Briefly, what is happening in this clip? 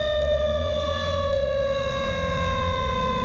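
KME fire engine's siren sounding as the truck pulls out.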